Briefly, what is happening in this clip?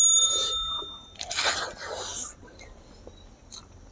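Close-up eating sounds: chewing, lip-smacking and sharp mouth clicks as rice and buffalo meat curry are eaten by hand.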